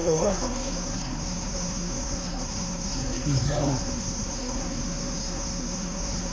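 A steady high-pitched background noise with a low hum beneath it. A voice trails off at the very start, and a short voice sound comes about halfway through.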